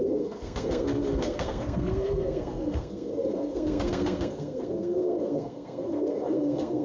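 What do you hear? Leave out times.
A flock of Alföldi-Körösi tumbler pigeons cooing continuously, many birds' low, rolling coos overlapping. A few brief, louder noises stand out now and then.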